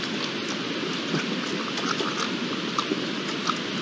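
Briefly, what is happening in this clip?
Wild boars foraging close by: irregular small crunches and clicks from their feeding and trampling in dry grass, over a steady hiss.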